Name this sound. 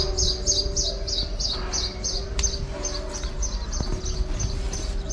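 bird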